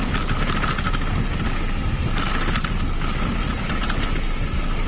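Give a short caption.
Mountain bike rolling down a gravel dirt trail: steady rumble of knobby tyres on the loose surface and wind on the microphone, with frequent clicks and rattles from bumps and a steady buzz running through it.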